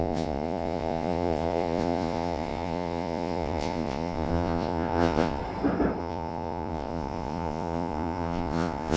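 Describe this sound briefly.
A Bernina-line metre-gauge train, heard from the cab, rolling along with a steady rumble of wheels on rail and occasional sharp clicks.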